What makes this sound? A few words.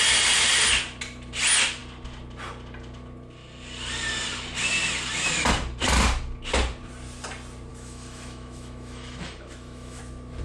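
power drill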